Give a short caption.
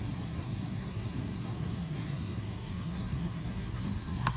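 Steady low outdoor rumble.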